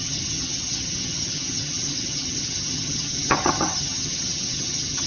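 Steady high-pitched insect chorus, with a quick cluster of three or four short sharp sounds about three seconds in.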